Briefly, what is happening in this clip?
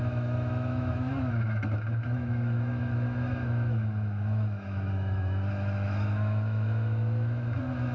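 Ford Fiesta Cosworth touring car's engine heard from inside the cabin under race load, its pitch climbing and dropping over and over as it is driven through the gears and corners. A few sharp clicks cut through now and then.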